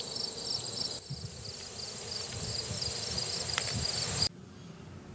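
Crickets chirping in a field: a pulsing chirp about four times a second over a steady high trill. About four and a half seconds in it cuts off suddenly, leaving faint room tone.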